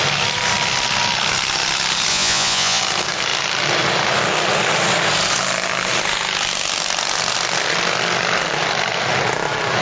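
Antique racing motorcycles' engines running on the track, a steady loud engine din with mild swells as the bikes go around.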